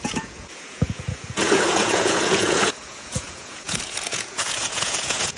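Aluminium foil crinkling in short bursts as a potato is wrapped, with a louder rustle about one and a half seconds in and a few sharp knocks before it, over the steady rush of a small waterfall.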